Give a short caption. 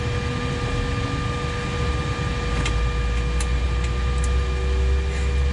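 Cabin sound of a CRJ900 jet: a steady whine with an air rush.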